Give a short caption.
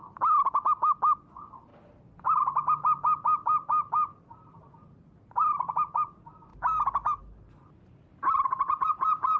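Zebra dove (perkutut) cooing.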